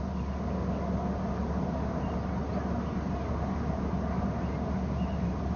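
Steady low outdoor rumble from the camera's microphone, with no distinct event.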